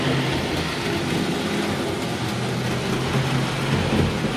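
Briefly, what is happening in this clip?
N-scale model freight train running along the track.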